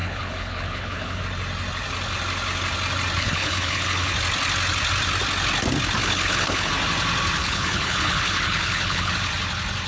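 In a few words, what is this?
diesel engine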